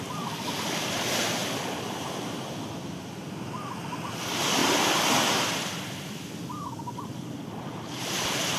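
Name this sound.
waves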